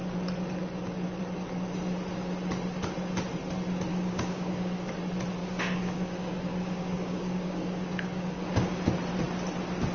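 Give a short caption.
A steady low hum with hands pressing pastry dough into a round aluminium cake pan, and a few light, sharp knocks against the pan's metal.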